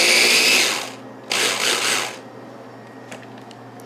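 Small electric food processor running as it purees cooked edamame beans, its whine rising slightly in pitch; it stops about a second in, then gives one more short pulse.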